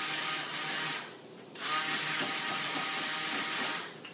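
Electric immersion blender running in a pot of butternut soup, puréeing it with a steady motor hum. It stops briefly about one and a half seconds in, then runs again and eases off near the end.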